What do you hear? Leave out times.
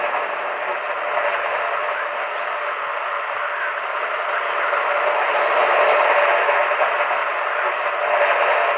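Old-radio static.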